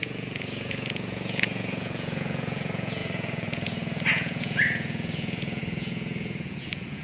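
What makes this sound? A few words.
vehicle engine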